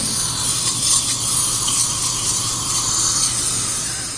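Dental surgery equipment running with a steady hiss over a low hum, dropping away about four seconds in.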